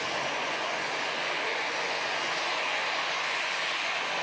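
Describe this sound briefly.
Jet airliner's engines heard from the ground as it flies low past, a loud, steady rush with no let-up.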